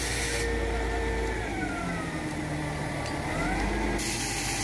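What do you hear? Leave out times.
Crane truck's diesel engine running steadily.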